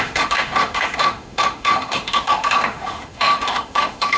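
Metal caliper retaining spring on a Mercedes E350 front brake caliper being pried off with a screwdriver: a run of rapid metallic clicks and scrapes, several a second, over a thin ringing tone from the sprung metal.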